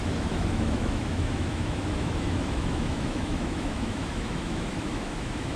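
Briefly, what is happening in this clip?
Wind blowing on the microphone.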